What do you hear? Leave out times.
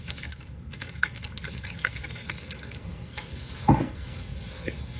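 Seasoning being shaken out of spice shaker bottles.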